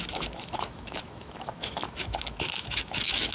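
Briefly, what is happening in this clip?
Two dogs crunching dry kibble and nosing it around wooden bowls, close to a microphone: a dense run of crisp crunches and clicks.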